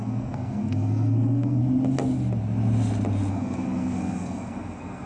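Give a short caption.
Road traffic: motor vehicles passing.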